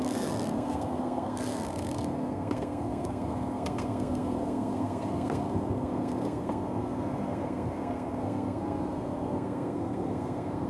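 Boat engine running with a steady, even hum, with a few light clicks about two and five seconds in.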